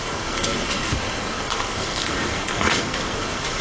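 Small scissors snipping a piece of baking paper: a few faint, sharp snips and clicks, the loudest about three seconds in.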